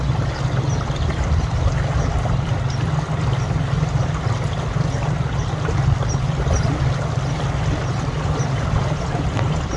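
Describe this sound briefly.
Steady wind buffeting the microphone, a low rumble, over an even wash of wind and wind-rippled water.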